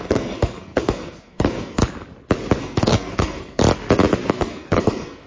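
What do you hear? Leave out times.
A 25-shot consumer firework cake firing.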